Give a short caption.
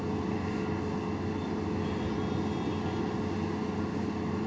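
Large crawler excavators with pipe-handling attachments running their diesel engines steadily as they work, a constant drone with a held hum.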